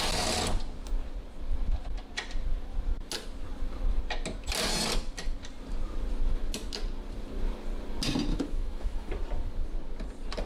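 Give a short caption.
Cordless electric ratchet running in several short bursts, loosening the strut tower brace bolts.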